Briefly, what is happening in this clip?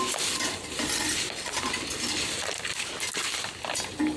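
Dry twigs being snapped and fed into a Lixada folding metal wood stove: irregular sharp clicks and small snaps, with light clatter of sticks against the stove's metal walls.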